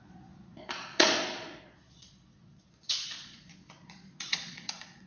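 A few short rustles and scrapes of paper craft materials being handled, each sharp at the start and dying away quickly; the loudest is about a second in.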